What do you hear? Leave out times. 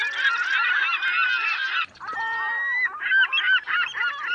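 A flock of birds calling, many short overlapping calls at once.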